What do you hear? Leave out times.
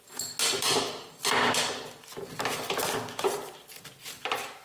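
Kitten licking and nosing a small, emptied food dish, the dish knocking and scraping on the tray in irregular clicks and clatters.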